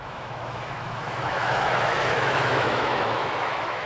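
Interstate highway traffic: a vehicle passing close by, its tyre and engine noise swelling to a peak about halfway through and then fading away.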